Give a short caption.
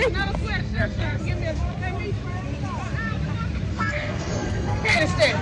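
People talking and chattering over a steady low outdoor rumble.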